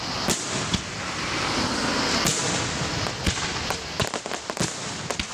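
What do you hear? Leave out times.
Aerial firework shells bursting in quick, uneven succession: sharp booms.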